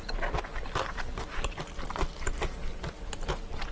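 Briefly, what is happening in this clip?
Close-miked chewing of grilled eel: a long run of small wet mouth clicks with occasional louder bites and crunches.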